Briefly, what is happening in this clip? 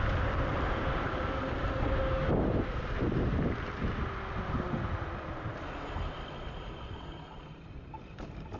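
Wind rush and tyre rumble from the Wolf Warrior dual-motor electric scooter riding at speed.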